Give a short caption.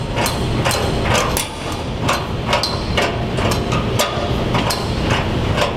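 Wrench tightening the nuts on a unit heater's threaded hanger rod.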